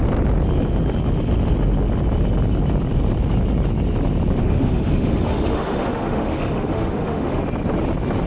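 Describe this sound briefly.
Wind rumbling on the microphone over steady road and engine noise from a moving vehicle.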